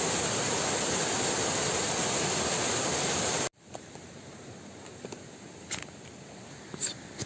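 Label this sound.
rushing noise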